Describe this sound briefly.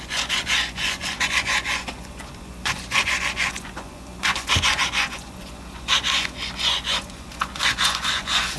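Hands rolling a kimbap on a wooden cutting board, the dried laver sheet rustling.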